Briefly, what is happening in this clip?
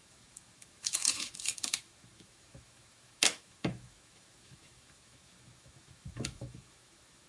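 Adhesive stencil being peeled off a glass jar.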